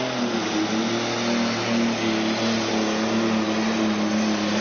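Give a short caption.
Pro stock pulling tractor's turbocharged diesel engine running flat out while dragging a weight-transfer sled.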